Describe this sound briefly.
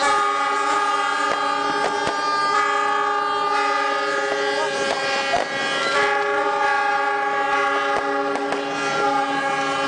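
Several diesel locomotive air horns sounding long S35 (Semboyan 35) horn blasts together, forming a dense, steady chord of overlapping tones.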